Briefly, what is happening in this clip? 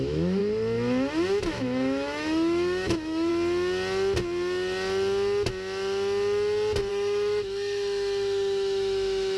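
Race-kitted BMW S1000RR inline-four with a full Akrapovic exhaust revving hard on a rear-wheel dyno. The revs climb fast through the gears.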